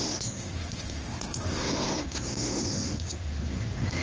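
Metal fork clicking against a small glass jar while picking anchovies out of it, a few sharp clinks with soft hiss between them.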